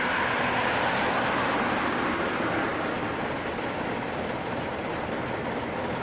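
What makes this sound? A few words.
bus engine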